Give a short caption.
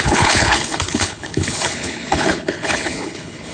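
Foil-wrapped trading-card packs being taken out of a cardboard box and set down in a stack: irregular soft rustles and light knocks.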